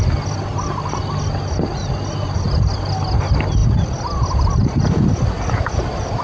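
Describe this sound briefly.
Field insects trilling steadily.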